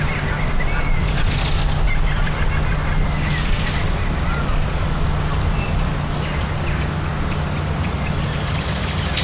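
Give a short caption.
Several birds calling and chirping in the background, short high calls and trills scattered throughout, over a steady low hum.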